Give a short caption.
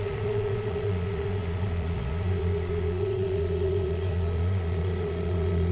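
Electric motor running on a variable frequency drive, with a steady electrical hum and a whine that slowly falls in pitch. The drive is feeding it low voltage and the motor is drawing heavy current, apparently overloading it.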